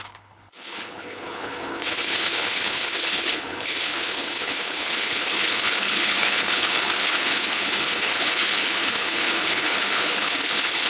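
Electric arc welding with a Thermal Arc inverter welder: the arc strikes about one and a half seconds in and runs with a loud steady hiss, cutting out briefly just under three and a half seconds in and re-striking.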